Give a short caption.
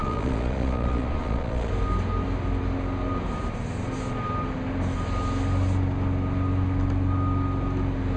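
Steady low vehicle-engine hum with a high beep that comes and goes, typical of a truck's reversing alarm, and a few brief rubbing strokes of a hand working over the barbecue's metal lid.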